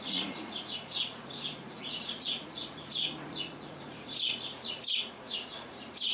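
Small songbird chirping over and over: short, downward-sliding high chirps, about three a second, growing louder near the end.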